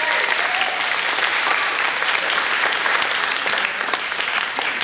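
Audience applauding, a steady crowd of many hands clapping.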